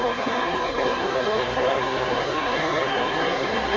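Electric kitchen mixer motor running at a steady speed with a constant whine, churning a thick oat cookie dough in its bowl.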